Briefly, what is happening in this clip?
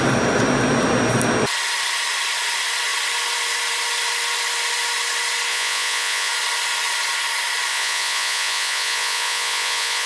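CAMaster CNC machine driving a Donek drag knife through a cut: a steady high-pitched whine and hiss.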